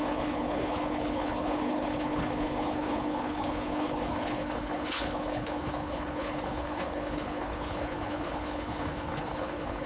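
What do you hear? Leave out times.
Orion ecodan HCM10 jet heater running steadily: an even hum with a low steady tone under a rush of air from its fan and burner.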